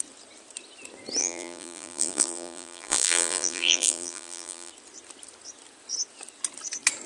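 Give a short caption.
Birds chirping in short calls and glides over an open field, with a few light clicks.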